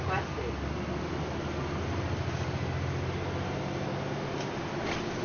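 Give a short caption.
Inside a NABI 40-SFW diesel transit bus.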